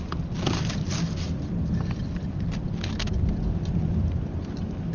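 Crackling, rustling handling noise of pine needles and twigs brushing against a hand-held camera, in a quick string of sharp crackles that dies away about halfway through, over a faint steady low hum.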